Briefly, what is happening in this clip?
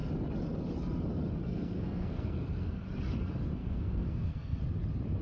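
Off-road race vehicle engine running.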